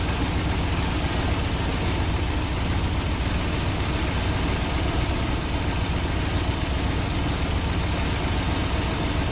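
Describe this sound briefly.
Chevy engine idling steadily as it warms up from cold.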